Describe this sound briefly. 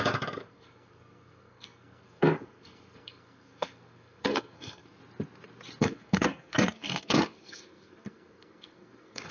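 Metal spoon clinking against the inside of a mug as hot chocolate is stirred.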